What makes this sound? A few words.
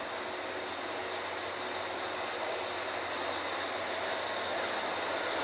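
drilling rig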